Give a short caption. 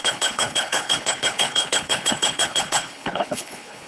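Hand hammer forging a red-hot steel axe head on an anvil: fast runs of blows, each with a bright metallic ring from the anvil.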